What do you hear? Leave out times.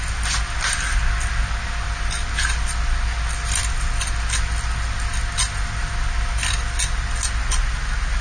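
A Japanese kitchen knife cutting through a kinmedai along its bones and tapping the plastic cutting board.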